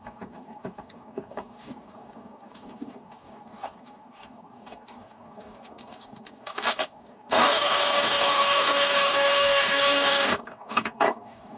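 Small clicks and knocks of handling, then an electric power tool's motor runs loud and steady for about three seconds and winds down as it stops, followed by a couple of knocks.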